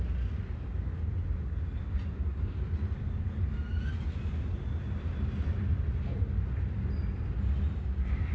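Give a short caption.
Freight train rolling past with a steady, heavy low rumble.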